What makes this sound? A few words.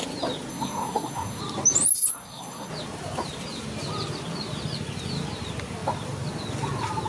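monkey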